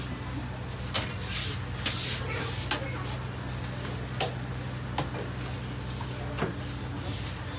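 A steady low hum from the standing passenger train, with scattered sharp clicks and knocks, about seven over the stretch, from footsteps and luggage at the carriage doorway.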